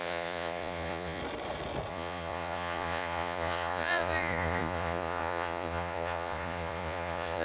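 Skateboard wheels rolling over rough, cracked asphalt: a steady rumble. A short vocal call cuts in about three and a half seconds in.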